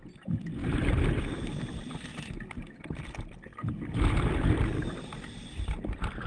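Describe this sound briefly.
Scuba diver breathing through a regulator underwater.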